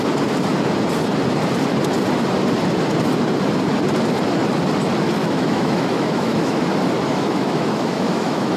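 Ocean surf breaking on the shore, a steady, continuous rushing wash.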